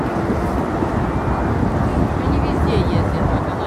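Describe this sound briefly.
Steady distant rumble of the Snowbirds' CT-114 Tutor jets flying in formation, mixed with the voices of a crowd.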